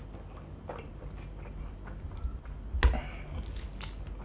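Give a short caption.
Close-miked chewing and wet mouth sounds of a man eating rice and curry by hand: frequent smacking clicks and squelches, over a low steady hum.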